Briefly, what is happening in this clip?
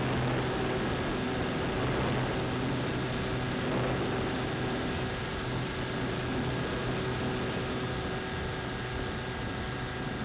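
Motor and propeller of a large radio-controlled airplane running steadily, heard from close by on the wing with wind rushing over the microphone.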